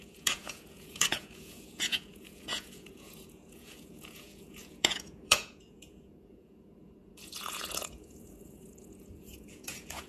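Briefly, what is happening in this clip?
A steel spoon stirring a thick wheat flour and milk powder mixture in a metal bowl: irregular clinks and taps of spoon on bowl.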